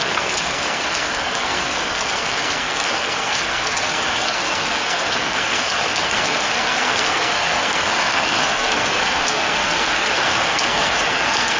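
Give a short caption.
Steady rain falling: a dense, even hiss with scattered sharp drop ticks, growing slightly louder.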